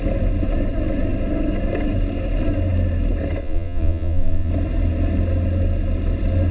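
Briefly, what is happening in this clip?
ATV (quad) engine running steadily under way along a rough dirt trail, with a heavy low rumble.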